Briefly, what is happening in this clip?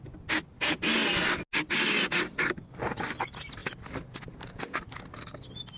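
Cordless drill driving screws into wooden framing boards in several short bursts, with quiet handling between them.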